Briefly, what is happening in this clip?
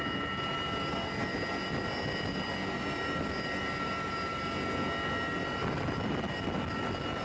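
Steady cabin noise of a CH-53E Super Stallion heavy-lift helicopter, heard from inside with the cargo hatch open, as it lifts a slung external load. Dense rotor and engine noise runs throughout, with several steady high-pitched whines above it.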